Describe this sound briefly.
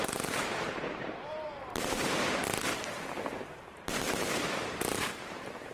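Aerial firework shells bursting with a series of sharp bangs that ring out after each burst. After a short lull comes a loud hissing launch with falling whistling tones.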